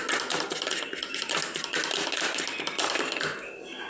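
A spoon stirring wet baby cereal in a small plastic bowl, making a quick, irregular run of clicks and taps against the bowl that dies down shortly before the end.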